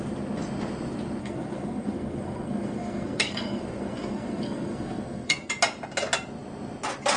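A metal utensil and pan clinking against a ceramic plate as a dish is plated: one clink about three seconds in, then a quick run of clinks near the end. Under it, a steady kitchen hum.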